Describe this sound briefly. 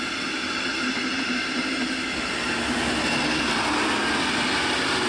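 An electric locomotive hauling double-deck coaches passes.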